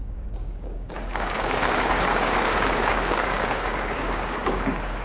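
Audience applauding: the clapping starts about half a second in, swells, and fades away near the end.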